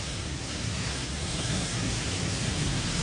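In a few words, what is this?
rushing water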